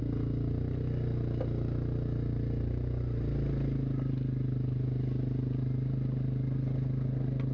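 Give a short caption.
ATV engine running steadily at low speed while towing another ATV over a gravel trail.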